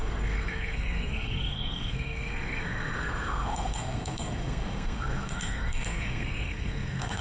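Computer mouse clicks: sharp clicks in quick pairs and triplets from about three and a half seconds in, over a faint steady hum and a faint tone that slowly rises and falls in pitch.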